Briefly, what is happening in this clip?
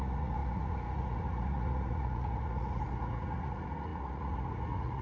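A boat engine running steadily on the river: a continuous low drone with a few even hum tones over a band of mid-pitched engine noise, changing little in level.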